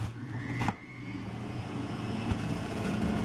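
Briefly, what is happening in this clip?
Breville electric juicer's motor running with a steady whine as produce is pushed down the feed chute.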